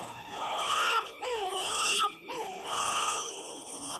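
A newborn baby crying in a run of wavering wails, loudest about one and two seconds in.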